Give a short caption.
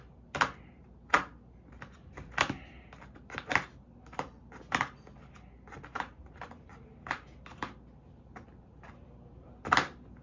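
Close-up eating sounds: chewing and mouth smacks, with a run of sharp clicks and crinkles from handling food in paper and foam takeout containers.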